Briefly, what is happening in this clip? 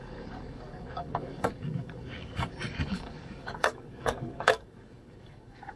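Handling clicks and knocks as a rubber air-intake hose and its metal hose clamp are worked onto the carburetor inlet of a Unimog 404.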